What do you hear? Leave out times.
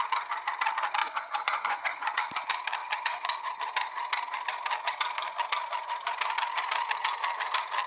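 Tractor engine sound from a small speaker standing in for a running John Deere A: a rapid, steady popping clatter, thin and without any low rumble.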